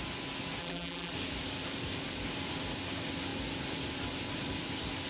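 Stone stacker conveyor running and crushed limestone pouring onto the stockpile: a steady hiss with a constant low hum underneath.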